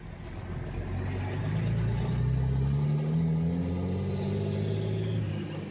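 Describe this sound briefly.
Dodge Ram 2500's Cummins turbo-diesel engine pulling the truck through the gears, heard from inside the cab.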